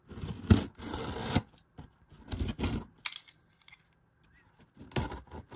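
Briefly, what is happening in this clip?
A cardboard shipping box being opened by hand: packing tape tearing and cardboard scraping and knocking, in uneven bursts with short pauses.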